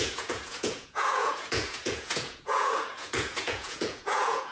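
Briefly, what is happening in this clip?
Feet hopping and landing on an exercise mat over a wooden floor.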